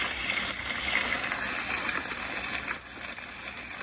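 Bacon sizzling in a frying pan: a steady crackling hiss full of small sharp pops, easing slightly after about three seconds.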